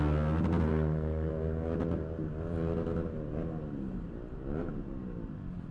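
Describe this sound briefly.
Motorcycle engine running under way.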